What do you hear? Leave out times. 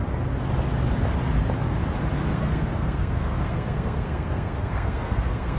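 City street ambience.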